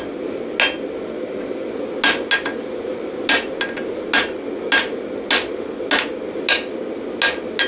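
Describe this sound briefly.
Hand hammer striking a red-hot knife billet on an anvil.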